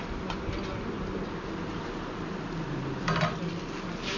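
Steel ladle and steel serving plates clinking as curry is dished out, with two light clinks in the first half second and a louder clatter a little past three seconds, over a steady background hum.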